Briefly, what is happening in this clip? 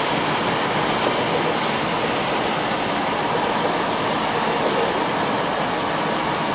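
Steady motor-vehicle noise: an even, unchanging wash of engine and traffic sound with no distinct events.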